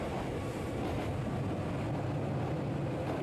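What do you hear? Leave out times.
Former Hankyu electric railcar heard from inside while running: traction motors whine in several steady tones over the rumble of wheels on rails, with an occasional click from the track.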